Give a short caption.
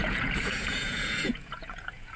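Scuba diver breathing through a regulator underwater.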